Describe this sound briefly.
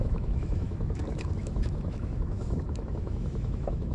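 Steady low rumble of water and wind around a small inflatable boat, with scattered light clicks and taps.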